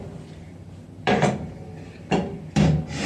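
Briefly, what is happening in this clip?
About seven separate clanks and knocks of metal cookware being moved about on a gas range's grates.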